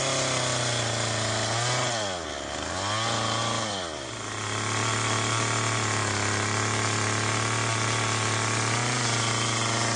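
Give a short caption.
Stihl two-stroke chainsaw carving into a cedar stump, run at high revs.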